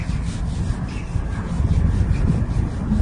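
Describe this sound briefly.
Wind buffeting the microphone in an irregular low rumble, with faint rubbing and ticking noise.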